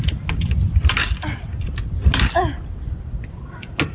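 Yamaha TT-R125LE dirt bike being kick-started over and over: three sharp clacks of the kickstarter, each a second or more apart, as the cold single-cylinder four-stroke turns over without catching.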